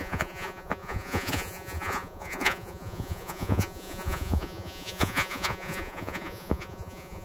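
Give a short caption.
Saint Pyrenees puppy rooting in garden flower pots: irregular clicks, knocks and rustles of its muzzle and mouth against the pots and the soil.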